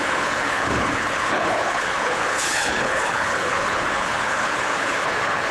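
Log profiling line of a sawmill running under load: chipper heads and saw chipping and cutting a log as it feeds through, a loud, steady rushing machine noise with a brief sharp hiss about two and a half seconds in.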